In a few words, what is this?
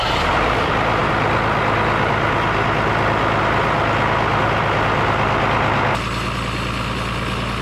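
pump engine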